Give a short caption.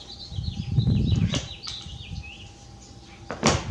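Gen II Prius hybrid battery modules being handled on a cardboard box.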